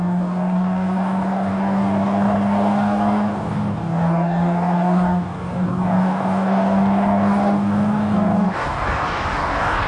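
A 2010 VW Golf Mk6 GTI's turbocharged 2.0-litre four-cylinder engine and exhaust droning under power, the pitch slowly climbing. It drops suddenly about three and a half seconds in and jumps back up about two seconds later. Near the end the engine note cuts off abruptly, leaving a steady rushing noise.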